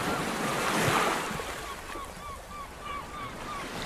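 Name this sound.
waves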